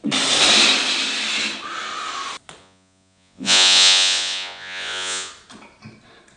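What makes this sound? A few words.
breathing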